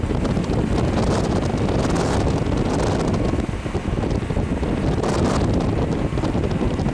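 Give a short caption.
Wind blowing across the camera microphone: a loud, continuous rumbling rush that swells and eases in gusts.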